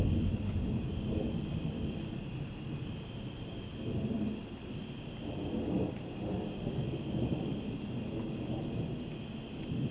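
Thunder rumbling. It is loudest at the start, then rolls on in weaker swells, with a steady high tone in the background.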